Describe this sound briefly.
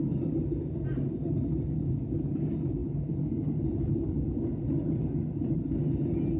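Airliner cabin noise heard from a window seat during the descent: a steady low rumble of the jet engines and airflow, unchanging throughout.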